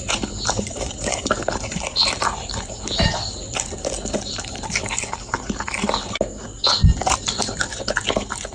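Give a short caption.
Labrador chewing and biting food up close: wet, crunchy mouth sounds and many irregular clicks of teeth, with a few sharper knocks.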